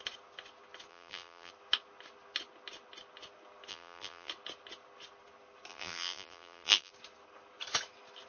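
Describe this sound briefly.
Chinese cleaver slicing pressed dried tofu on a wooden cutting board.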